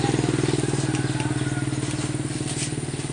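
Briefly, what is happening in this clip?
A small engine running with an even pulsing beat.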